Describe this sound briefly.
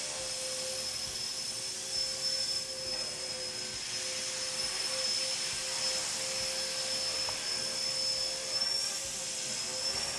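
E-flite Blade 400 electric RC helicopter in flight: a steady whine of its electric motor and drivetrain with the spinning rotor, holding one pitch.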